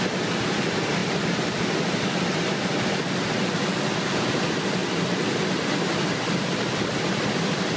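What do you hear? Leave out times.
Cabin noise of a Bell LongRanger helicopter in flight: a loud, steady drone from the rotor and turbine engine that holds even and unbroken throughout, heaviest in its low hum.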